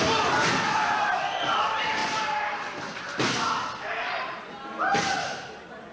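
Wrestlers hitting the ring, with two sharp thuds about three and a half and five seconds in, amid shouting voices.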